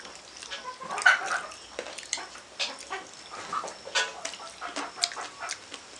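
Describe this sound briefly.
Hand-eating of rice and chicken from metal plates: wet chewing and lip-smacking, with sharp clicks of fingers and bones against the plates.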